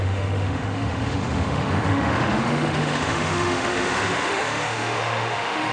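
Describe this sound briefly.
Modified V-8 engine of a pulling tractor running at full throttle under load as it drags the weight-transfer sled.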